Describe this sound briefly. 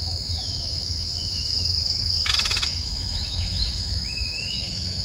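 Red-whiskered bulbuls calling in short, repeated warbling phrases over a steady high insect drone.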